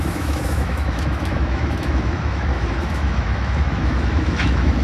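CSX diesel freight locomotives passing, a steady low engine rumble mixed with the noise of wheels rolling on the rails.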